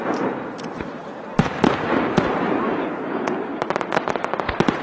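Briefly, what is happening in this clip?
A starmine fireworks display: aerial shells bursting in a rapid-fire sequence.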